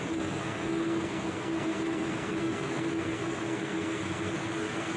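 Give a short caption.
Steady running noise of textile spinning-mill machinery, long spinning frames with rows of spindles, heard as an even hiss with a constant hum tone under it.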